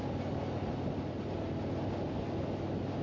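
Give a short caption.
Harley-Davidson V-twin motorcycle engine running steadily at cruising speed on the open road, under heavy wind rush on the microphone.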